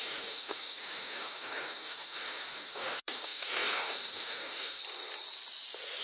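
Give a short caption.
A chorus of insects.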